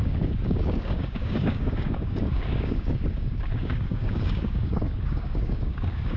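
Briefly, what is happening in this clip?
Steady wind buffeting the microphone, with waves slapping and splashing irregularly against the hull of a small wooden fishing boat at sea.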